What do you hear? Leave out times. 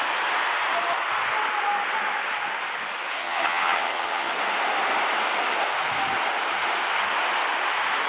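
Small sea waves breaking and washing onto the shore: a steady rushing hiss of surf.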